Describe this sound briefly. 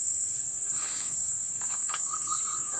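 Steady, high-pitched chirring of insects such as crickets or cicadas in swamp-side vegetation.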